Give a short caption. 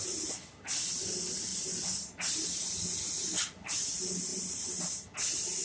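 Automatic spray gun of a cabinet-door painting machine spraying the finish coat.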